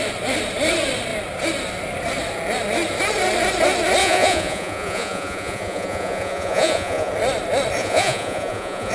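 Several 1/8-scale nitro RC buggy engines whining, their pitch rising and falling as they rev up and back off around the track.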